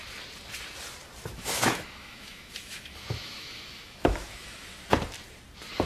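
Slow footsteps indoors, one thud about every second, after a louder rustle about two seconds in.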